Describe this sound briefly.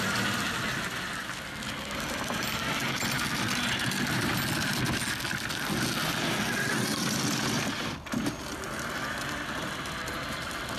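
Homemade utility vehicle platform driven by corded electric drill motors, running and rattling along gritty, slushy pavement.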